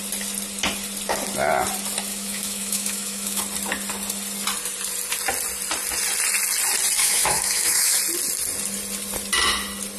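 Fried egg sizzling in hot oil in a small frying pan, a steady hiss that swells for a couple of seconds as the pan is tipped over a plate, with light clicks and scrapes of the pan. Near the end, one loud knock as the metal pan is set back down on the stove.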